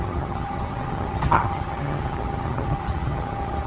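Two soft computer mouse clicks about a second and a half apart, over quiet room tone with a faint steady high-pitched hum.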